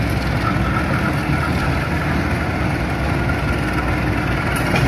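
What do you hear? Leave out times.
Diesel locomotive of a KAI passenger train running on the track.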